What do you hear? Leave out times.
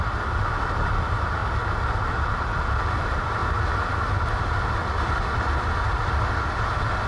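Motorcycle riding along the road, its engine running steadily under a heavy low rumble of wind on the bike-mounted camera's microphone.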